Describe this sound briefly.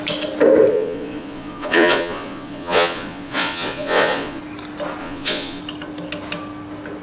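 Hand tools working steel on a Ferguson FE35's draft link spring assembly. A flat screwdriver scrapes and rubs against the linkage, and there are scattered sharp metal clicks and knocks as a spanner is set on the outer nut to take up the spring's end movement. A faint steady hum runs underneath.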